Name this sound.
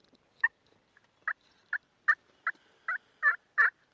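turkey call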